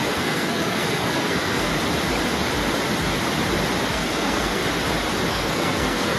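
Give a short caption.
Steady rush of flowing river water.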